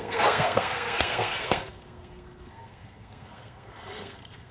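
BMX bike rolling on concrete: tyre noise with a couple of light knocks from the bike, dying down after about two seconds to a faint steady background.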